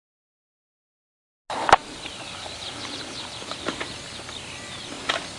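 Dead silence for about two seconds, then a sharp click. After it comes open-air background with many birds giving short, high chirps that mostly fall in pitch.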